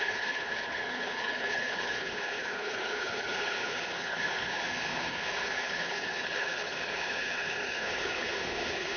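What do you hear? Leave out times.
Large radio-controlled scale Bell 407 model helicopter flying: a steady high whine from its motor and drivetrain over the beat of the rotor blades.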